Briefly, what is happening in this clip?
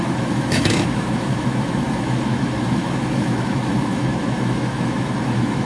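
Stir-frying sliced squash in a nonstick pan over a steady low kitchen hum.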